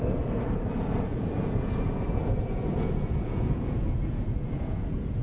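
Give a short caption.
Steady rumble of wind buffeting the microphone, with a few faint high chirps.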